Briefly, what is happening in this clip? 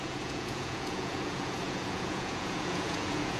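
A steady low hum and hiss of machine background noise, with faint scraping as a knife blade scores the foil pouch of a Samsung lithium-ion polymer phone battery.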